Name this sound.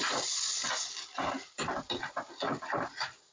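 pots and pans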